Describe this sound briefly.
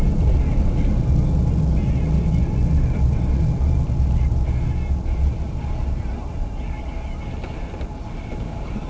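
Car driving, heard from inside the cabin.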